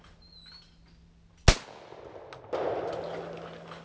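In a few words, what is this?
shotgun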